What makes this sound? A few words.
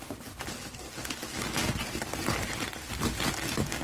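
bubble wrap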